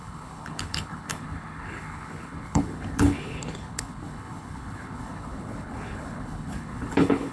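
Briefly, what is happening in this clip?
Scattered light clicks and metal taps as a Honda VTEC spool valve solenoid assembly and its small parts are handled and fitted by hand.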